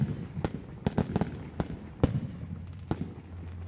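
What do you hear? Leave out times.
Aerial fireworks display: a quick succession of sharp shell bursts, bangs and crackles.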